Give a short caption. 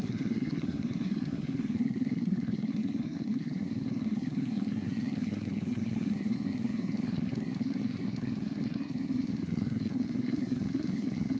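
Small engine of a ride-on miniature railway locomotive running steadily as it pulls the train along the track.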